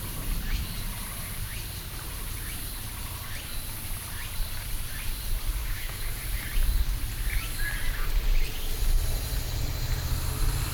東眼產業道路, Sanxia Dist. - Bird call
traffic sound, Bird call, The plane flew through, In the mountains of the road side